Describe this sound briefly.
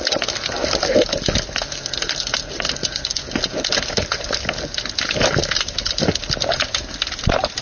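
Underwater crackling and clicking picked up through a waterproof action-camera housing.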